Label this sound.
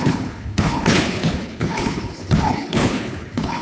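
pad strikes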